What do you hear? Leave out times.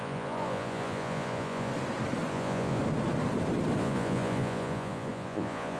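Heavy surf breaking and washing in over a beach of black volcanic pebbles, a steady rushing roar of water, with wind buffeting the microphone.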